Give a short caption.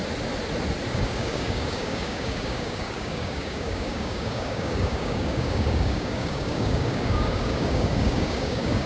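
Small surf breaking and washing up a sandy beach in a steady hiss, with wind rumbling on the microphone.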